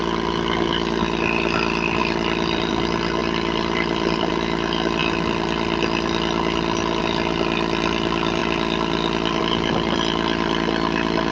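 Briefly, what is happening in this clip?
Motorboat engine running steadily at cruising speed, with water rushing along the hull.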